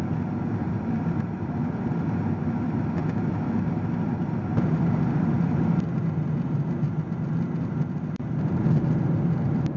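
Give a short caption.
Steady low rumble of an Airbus A330's engines and airflow heard inside the passenger cabin in flight, with a few faint clicks.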